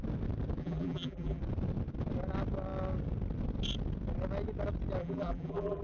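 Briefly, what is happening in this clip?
Steady wind rush on the microphone over the running engine of a Yamaha R15 V3, a 155 cc single-cylinder sport bike, cruising at highway speed. A muffled, unintelligible voice comes through at times, and there are two brief high squeaks.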